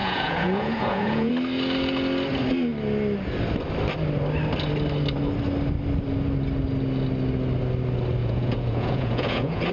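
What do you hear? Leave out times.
BMW E30 325's inline-six engine revving up and falling back again and again as the car is drifted.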